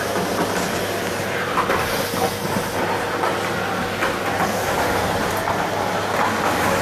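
Stick vacuum cleaner running with a steady hum and hiss, with scattered knocks and clacks as a dog paws and bites at its floor head.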